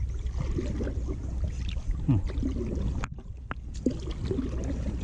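Wooden paddle stroking through the water beside a small boat, with splashing and dripping from the blade. Two short knocks come a little over three seconds in.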